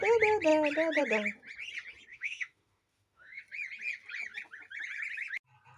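A flock of goslings peeping in rapid, high chirps, with a short pause around the middle. The peeping cuts off abruptly near the end.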